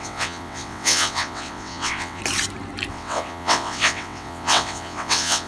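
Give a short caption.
Marinated sliced pork being mixed by hand in a metal bowl.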